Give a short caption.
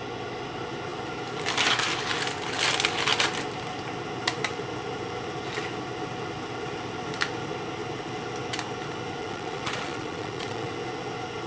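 Pot of instant ramen noodles boiling under a glass lid: a steady bubbling hiss with scattered small ticks and pops.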